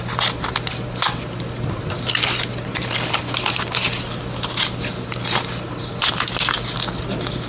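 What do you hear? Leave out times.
Newsprint paper rustling and crinkling as small cut pieces are handled and pressed onto a collage, with many short sharp clicks and crackles.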